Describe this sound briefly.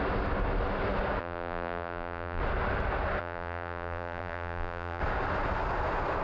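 Four turboprop engines of a Lockheed C-130 Hercules running, a steady drone made of several held tones over a broad rushing noise.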